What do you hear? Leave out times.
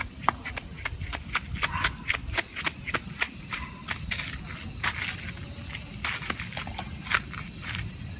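Steady high-pitched chorus of summer insects.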